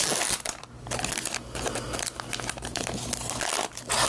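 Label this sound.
card pack wrapper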